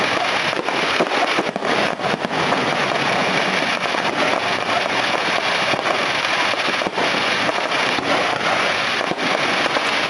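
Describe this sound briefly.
Aerial fireworks going off in a dense, continuous barrage.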